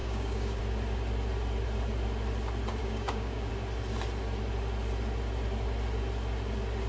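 Steady low machine hum with a few faint, light clicks.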